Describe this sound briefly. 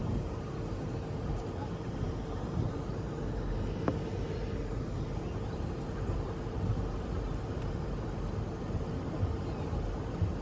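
Airliner cabin noise heard from a window seat: a steady engine and air-system hum with a faint held tone and a few knocks while taxiing.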